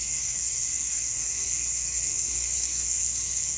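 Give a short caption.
Steady high-pitched chorus of insects trilling without a break.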